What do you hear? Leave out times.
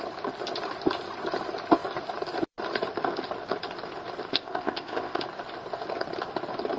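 Underwater ambience picked up by a camera in a waterproof housing on the seabed: a dense, continuous crackle of small clicks and ticks.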